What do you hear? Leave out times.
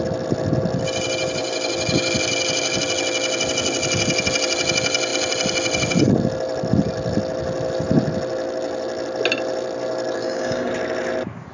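Wood lathe running with a steady hum while a gouge cuts the face of a spinning black walnut bowl.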